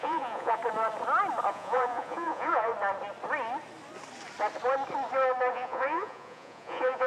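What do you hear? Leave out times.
Several raised, high-pitched voices shouting and cheering over one another.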